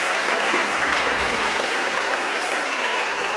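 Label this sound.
applause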